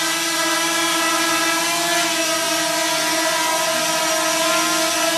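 K911 GPS quadcopter drone's four motors and propellers running as it hovers and slowly climbs, a steady whine that holds one pitch.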